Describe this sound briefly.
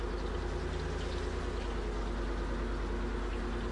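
Fishing boat's engine running steadily, with a rushing hiss of water and wind over it.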